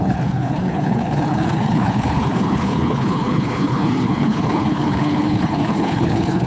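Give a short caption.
Takeuchi TL12V2 compact track loader's diesel engine running steadily under work, its pitch rising and falling again and again as the machine drives, turns and works its bucket.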